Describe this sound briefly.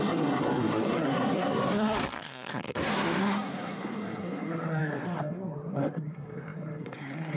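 Top fuel dragsters' supercharged nitromethane V8 engines making a full-throttle run.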